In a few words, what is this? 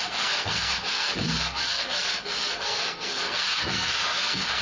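hand sanding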